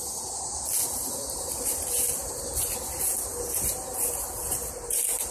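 Footsteps crunching through dry leaf litter on a forest trail: scattered steps at first, then louder steps near the end.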